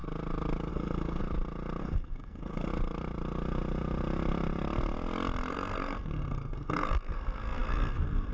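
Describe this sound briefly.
Kawasaki KX450F four-stroke single-cylinder motocross engine revving up and down hard through the gears, heard close behind its muffler.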